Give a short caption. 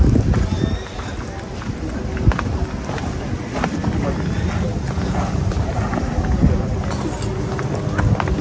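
Footsteps walking on a gravel path, with people talking faintly in the background.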